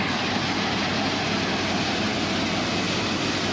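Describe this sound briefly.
Steady engine drone heard from inside a vehicle cab.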